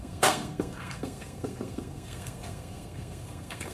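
Dry-erase marker writing on a whiteboard: a sharp tap about half a second in, then scattered faint ticks of the tip on the board, over a steady low room hum.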